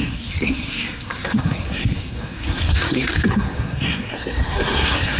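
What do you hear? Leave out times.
Birds chirping around a slowly moving wooden rowboat on a river, with water lapping at the hull. Irregular wooden knocks come from the boat.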